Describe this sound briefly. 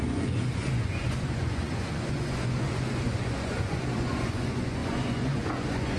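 Steady low mechanical hum and rumble throughout.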